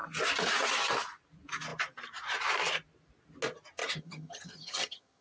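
Paper pages of a picture book being opened and turned by hand: two rustling swishes, about half a second in and again about two and a half seconds in, with light taps and rubs of handling in between.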